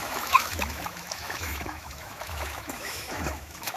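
Water splashing and sloshing as children swim and kick in shallow water, with a few sharper splashes.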